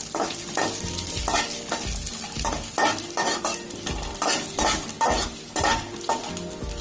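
Slotted steel spatula scraping and clinking against an aluminium kadai as cashews and raisins are stirred in hot ghee, a dozen or so irregular strokes over a faint frying sizzle. The raisins are being fried until they puff up.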